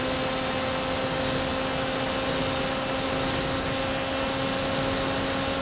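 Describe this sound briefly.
Propeller and motor of a C1 Chaser FPV plane in flight, heard from its onboard camera: a steady droning hum with a thin high whine over a constant rush of wind.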